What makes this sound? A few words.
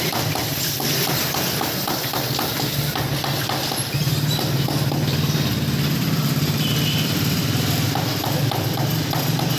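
engine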